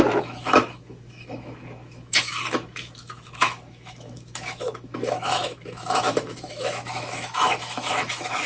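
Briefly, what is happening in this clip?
Ice being bitten and chewed close to the microphone: dense, sharp crunching and crackling.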